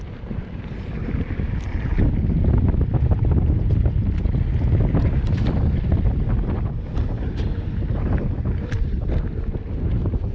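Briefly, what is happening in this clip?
Wind buffeting a chest-mounted action camera's microphone on a fast mountain-bike descent of a dirt trail, with a low rumble of tyres over the ground.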